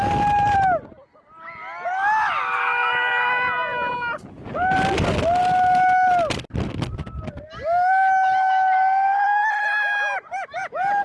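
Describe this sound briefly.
Riders screaming and whooping on a swinging pendulum thrill ride.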